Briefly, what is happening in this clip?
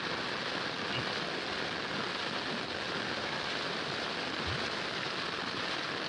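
Heavy rain falling steadily on a flooded street: an even, unbroken hiss of downpour on water and pavement.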